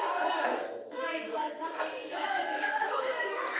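A group of children shouting and cheering over one another, many voices at once without a break.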